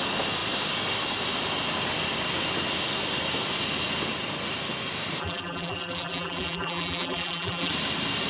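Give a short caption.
Steady din of construction machinery: the diesel engines of a Cat 308E mini excavator and a site dumper running as they dig and load sand, with a steady high whine over the noise.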